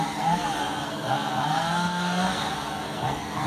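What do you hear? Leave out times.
Small boat's outboard motor running steadily, its pitch wavering up and down.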